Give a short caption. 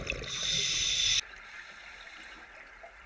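Scuba diver breathing through an open-circuit regulator.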